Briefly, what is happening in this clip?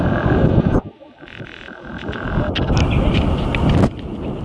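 First Great Western High Speed Train's Mk3 coaches rolling slowly past into the platform.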